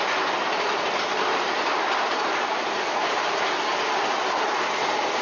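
Big Thunder Mountain Railroad mine-train roller coaster rattling steadily along its track, a loud continuous clatter of wheels on rail.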